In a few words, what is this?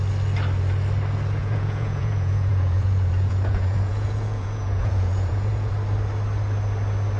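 machine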